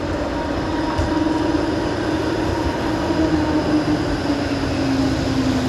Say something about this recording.
Sound effects > Vehicles
tram-samsung-11
Recording of a tram (Skoda ForCity Smart Artic X34) near a roundabout in Hervanta, Tampere, Finland. Recorded with a Samsung Galaxy S21.
outside, tram, tramway, vehicle